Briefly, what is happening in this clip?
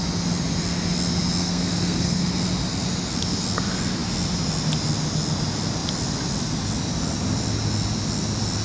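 Outdoor park ambience: insects chirring in a steady, unbroken high drone, over a low steady hum.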